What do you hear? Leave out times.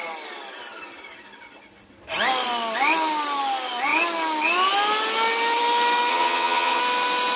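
Heavy 100 V Japanese electric hand planer with a 136 mm-wide blade drum, rated at about 1200 W, test-run with no load.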